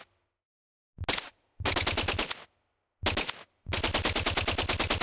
shoot gun shooting shot weapon firing military warfare army war rifle attack pistol sniper shooter fire machinegun